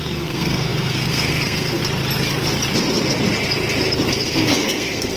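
Farm tractor's diesel engine running steadily as it tows a trolley past at low speed.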